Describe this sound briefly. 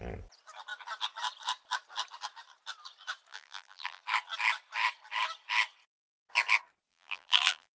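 A sequence of animal calls: a flock of flamingos honking in quick, evenly repeated calls, a few single calls after them.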